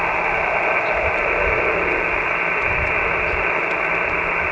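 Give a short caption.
Icom IC-7300 HF transceiver's speaker giving a steady hiss of band noise on single-sideband receive. No station is heard on the frequency while calls for contacts go unanswered.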